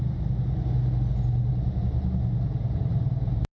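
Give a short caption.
Cruiser motorcycle's V-twin engine running steadily under way, a loud deep rumble with no big revs.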